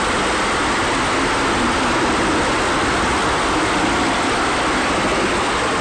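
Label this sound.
noise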